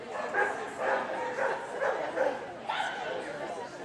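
A dog barking repeatedly, about five short barks roughly half a second apart, followed by more vocalising about three seconds in.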